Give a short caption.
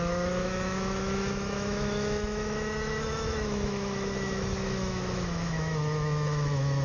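Rotax 125cc two-stroke kart engine heard on board at racing speed.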